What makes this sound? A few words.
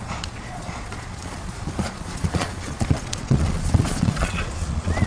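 horse hooves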